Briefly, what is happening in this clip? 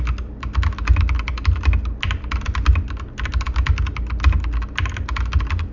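Akko 3108 V2 full-size mechanical keyboard being typed on quickly: a dense, continuous clatter of keystrokes.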